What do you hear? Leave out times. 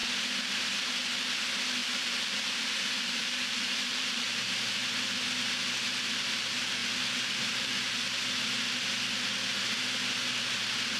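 HO scale model freight train rolling through a spiral helix: a steady rushing clatter of many metal wheelsets on nickel silver track.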